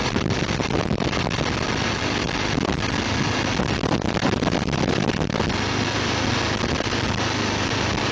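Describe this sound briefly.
Motorcycle engine running steadily while riding at road speed, with wind rushing over the microphone.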